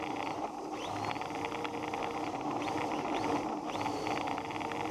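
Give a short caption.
Small RC car driving on pavement: a steady hiss of its drivetrain and tyres, with a motor whine that rises and falls in pitch again and again as the throttle and speed change.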